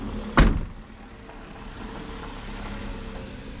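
A single sharp thump about half a second in, the loudest moment, followed by a steady low rumble with a faint hum.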